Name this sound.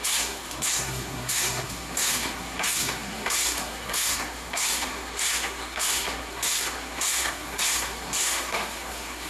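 ratchet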